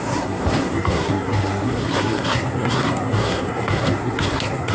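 Cloth rubbing and wiping over an LED panel on a metal plate, in a run of short, uneven scrubbing strokes that come faster near the end.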